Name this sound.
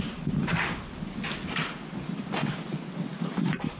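footsteps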